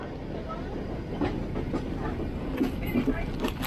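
Passenger train carriage interior: a steady low rumble of the moving train, with a few short sharp clicks or knocks.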